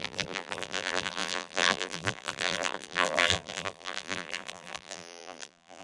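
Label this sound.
plastic bag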